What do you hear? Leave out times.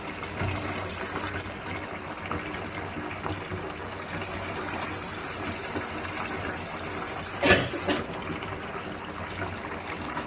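Water running steadily into a bathtub from the tap as the bath fills, a broad even rush.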